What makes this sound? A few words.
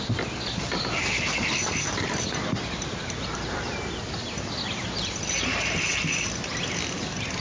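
fishing reel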